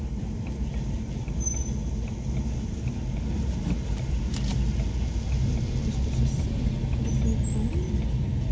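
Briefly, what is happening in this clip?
Steady low rumble of a car's engine and tyres, heard from inside the cabin while driving slowly, with a few faint short high squeaks.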